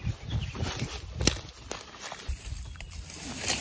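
Footsteps through grass and weeds, with plants brushing and a few irregular light snaps, the sharpest about one and a half seconds in.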